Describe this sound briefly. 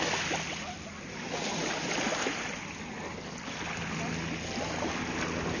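Small waves lapping at the shoreline, with wind gusting on the microphone, over a low steady hum from a distant engine.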